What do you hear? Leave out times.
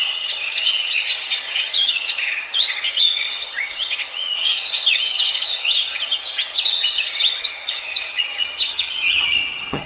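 Chorus of many forest birds chirping and calling at once over a faint hiss, with a fast buzzing trill.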